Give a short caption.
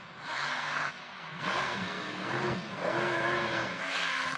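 Mega truck's engine revving hard, its pitch rising and falling repeatedly as the throttle is worked. Later it settles into a steady, high-revving run.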